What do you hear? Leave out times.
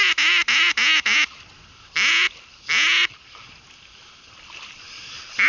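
Duck call blown in quacking sequences: several runs of short, rapid quacks and a few longer single quacks.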